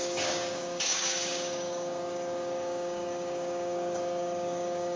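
Steady machine hum with a few held tones from a 31.5 kJ CNC closed-die forging hammer running. About a second in, a sudden burst of noise fades away over the next second.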